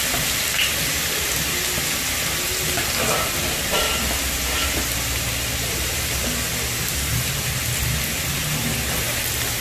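Hot oil sizzling steadily in a wok around whole spices and ginger, with a few faint pops.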